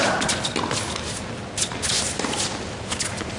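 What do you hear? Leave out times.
Tennis ball struck back and forth by racquets in a rally on an indoor court, a series of sharp hits, ending with a volley at the net.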